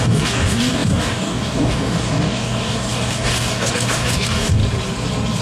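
Hand dishwashing in a stainless steel sink: water from a running tap splashes steadily as a plastic plate is washed and rinsed in soapy water. There are a few light knocks of dishes, and a spell of quick scrubbing about three seconds in.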